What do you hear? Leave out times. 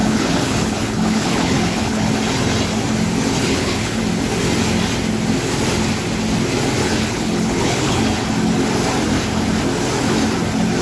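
Tractor-driven wood crusher (sawdust-making machine) running under load, its rotor grinding hand-fed waste wood into sawdust over the steady drone of the tractor engine. The din is loud and continuous, with irregular crunches as pieces of wood go in.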